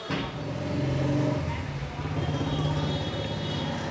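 A motor vehicle engine running close by, a low steady drone that comes in suddenly about a third of a second in.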